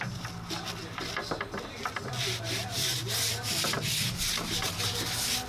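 Stiff hand brush scrubbing a greasy Nissan 240SX subframe wet with soapy Zep degreaser, in quick repeated scratchy strokes that come faster and stronger from about halfway through.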